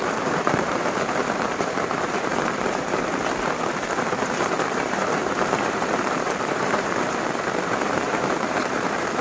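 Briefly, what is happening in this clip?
Heavy rain falling in a steady, dense hiss.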